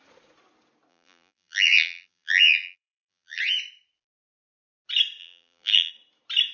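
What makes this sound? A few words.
zebra, budgerigar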